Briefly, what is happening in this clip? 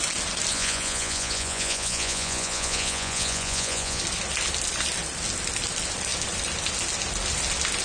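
Heavy rain falling steadily onto a flooded tiled yard, splashing into the standing water.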